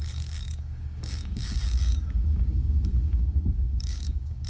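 Fishing reel working under the load of a heavy fish: a high mechanical whir with clicks comes in several short stretches, stopping and starting, over a steady low rumble.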